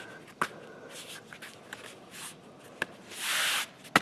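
Hand pressing and smoothing interlocking foam floor-mat tiles together: scattered soft clicks and taps of the foam and fingers, with one louder rustle lasting about half a second a little past three seconds in.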